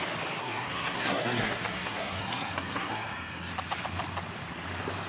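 Surf washing onto a pebbly beach: a steady rushing that swells about half a second in, with a few faint clicks about three and a half seconds in.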